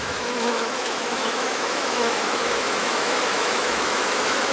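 Many honeybees buzzing steadily in flight around an opened hive, a continuous hum of wings.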